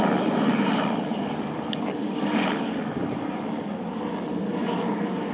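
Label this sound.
engine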